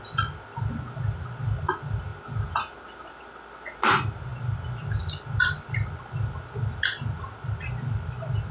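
Fork and spoon clicking and scraping on a ceramic plate while picking apart fried fish, with one sharp clink about three and a half seconds in. Soft rhythmic chewing runs underneath and pauses briefly just before the clink.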